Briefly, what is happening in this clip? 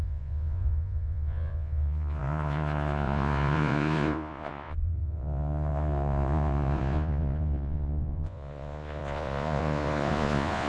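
Range Rover P530's 4.4-litre BMW twin-turbo V8 running through a QuickSilver Sound Architect stainless steel valved exhaust. It idles between revs.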